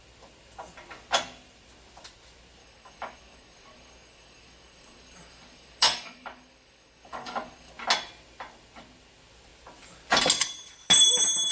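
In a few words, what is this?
pry bar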